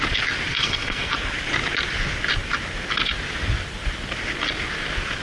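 Cross-country skis and ski poles on snow: irregular sharp crunches and clicks, several a second, over a faint steady hiss.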